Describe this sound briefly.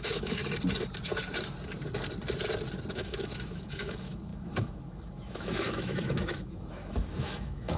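Rustling, clicks and small knocks of clothing and small items being handled inside a car.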